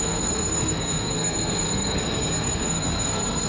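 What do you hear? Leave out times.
Straight-line wire drawing machine running and drawing high-carbon steel wire at about 12 m/s. It makes a loud, steady mechanical noise with a high, steady whine over it.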